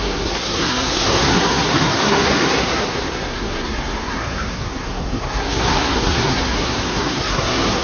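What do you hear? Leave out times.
Ocean surf.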